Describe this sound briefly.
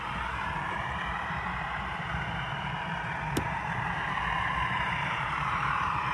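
HO-scale model trains running on the layout, a steady running noise.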